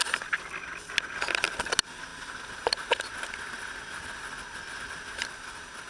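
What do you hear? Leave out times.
Water spray and rushing water from a fast-moving small ferry boat hitting the camera, a dense crackling hiss with sharp splash clicks.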